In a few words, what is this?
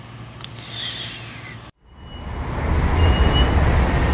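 street ambience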